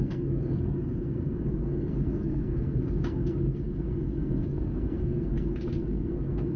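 Steady cabin noise inside a Boeing 737-800 in flight: a low, even drone of its CFM56 engines and the airflow past the fuselage, heard from a seat behind the wing.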